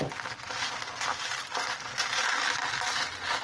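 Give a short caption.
Plastic bubble wrap crinkling and rustling as hands pull it open and unwrap it, with many small clicks.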